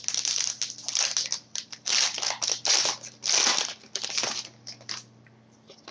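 Wrapper of an Upper Deck SPx hockey card pack crinkling and tearing as it is opened by hand: a run of rustling bursts that dies away about four and a half seconds in.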